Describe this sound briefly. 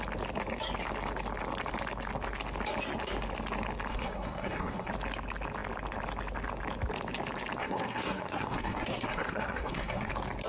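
A ladle stirring simmering sour curry in a stainless steel pot, with a steady bubbling and a handful of sharp clinks of the ladle against the pot.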